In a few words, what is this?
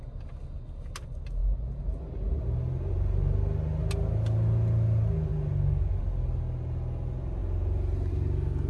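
car engine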